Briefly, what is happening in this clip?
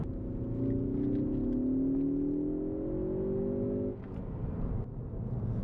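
Ford Focus ST's turbocharged four-cylinder engine, heard from inside the cabin under hard acceleration.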